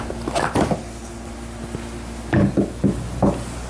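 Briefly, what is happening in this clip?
Irregular sharp clicks and snaps of pliers pulling finish nails and tacks out through an old upholstered chair's outside panel, over a steady low hum.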